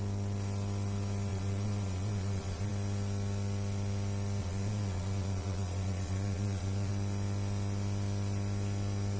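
Steady low electrical hum with a stack of evenly spaced overtones and faint hiss, unchanging throughout. No other sound.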